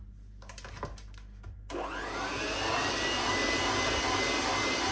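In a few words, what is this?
hand mixer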